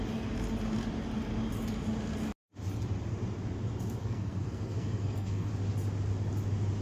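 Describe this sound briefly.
Steady supermarket background: the hum and rumble of refrigerated display cases and ventilation.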